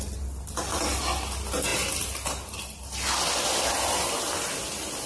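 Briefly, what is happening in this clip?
Metal tongs clinking and scraping against a wok.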